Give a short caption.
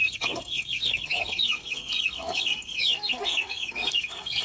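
A flock of young chicks peeping nonstop in a dense chorus of high, rapid, falling chirps.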